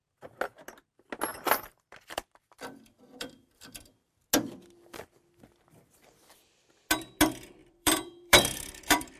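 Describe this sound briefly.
Metal hand tools clinking and clanking on a steel pickup tailgate as locking pliers are clamped onto a steel bar.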